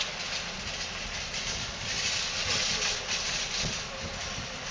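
Steady rushing outdoor noise with an uneven low rumble, without distinct events.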